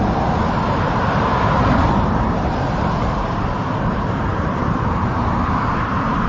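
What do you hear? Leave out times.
A road vehicle passing.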